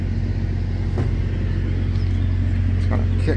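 Semi truck's diesel engine idling, a steady low drone, with a few faint clicks over it.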